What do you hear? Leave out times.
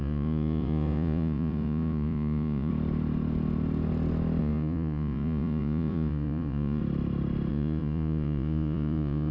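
Dirt bike engine running on a studded-tyre ride over the ice.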